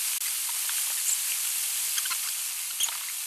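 Steady hiss with faint, scattered squeaks and light ticks of a rag wiping a bare diesel engine block.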